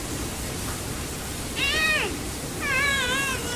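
Two high-pitched, meow-like calls about a second apart: the first short, rising then falling, the second longer and wavering.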